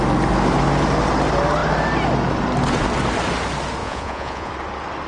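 Diesel bus engine running as the bus pulls away through deep standing water, its tyres spraying and hissing through the flood; the sound fades over the last couple of seconds as the bus drives off.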